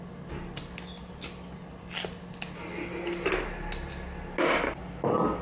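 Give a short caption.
Chestnut shells being cut and pried off with a small kitchen knife: irregular scraping and cracking clicks.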